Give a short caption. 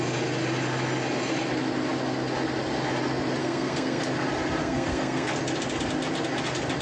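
Flatbed tow truck's engine and winch running with a steady hum as a car is winched along the ramps.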